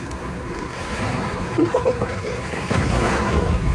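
Wind on the microphone over seawater washing along the shore, a steady rushing noise. About two seconds in, three short, loud pitched blips stand out above it.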